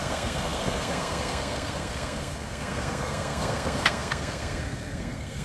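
Small waves breaking and washing up on a sandy beach, a steady surf noise with wind rumbling on the microphone. A single sharp click about three and a half seconds in.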